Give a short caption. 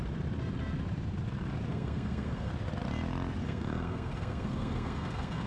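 Motorcycle and scooter engines running steadily, with a few rises and falls in engine pitch.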